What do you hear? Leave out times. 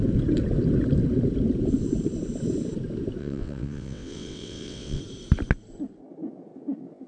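Muffled underwater rumble picked up through a GoPro's waterproof housing: scuba divers' exhaled regulator bubbles and water moving past the camera.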